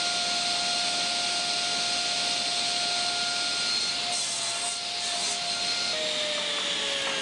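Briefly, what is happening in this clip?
Table saw running with a steady whine as a sled carries a clamped wood block through the blade, cutting grooves.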